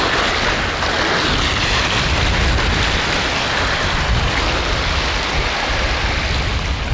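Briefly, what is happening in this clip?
Small waves washing and breaking over a rock shelf, with wind rumbling on the microphone.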